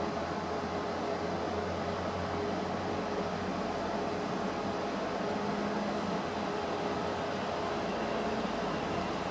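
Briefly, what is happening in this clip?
AnsaldoBreda driverless metro train running on its track, heard from inside the front car: a steady rumble of wheels on rail under a constant motor hum.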